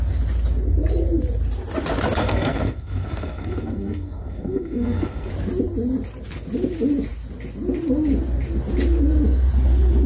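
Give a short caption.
Pigeons cooing in a loft: a continuous run of short, low, warbling coos.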